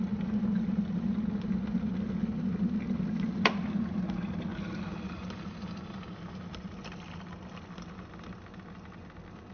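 Black+Decker electric kettle rumbling steadily at the boil, then a sharp click about three and a half seconds in, after which the rumble dies away. Hot water is then poured from the kettle into a ceramic mug.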